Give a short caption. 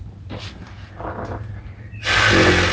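A man breathing heavily close to the microphone.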